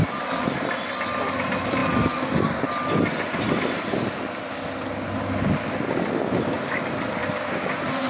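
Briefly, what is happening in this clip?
Heavy diesel earthmoving machinery running, its engine noise changing abruptly a few times.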